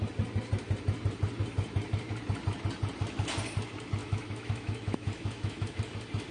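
1970 Royal Enfield Bullet 350's single-cylinder four-stroke engine idling with an even beat of about six pulses a second, running smoothly and quietly for its age. A brief knock sounds about three and a half seconds in.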